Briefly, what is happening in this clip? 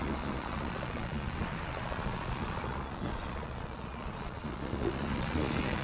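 Small NIHUI U807 toy quadcopter's motors and propellers whining, with wind buffeting the microphone.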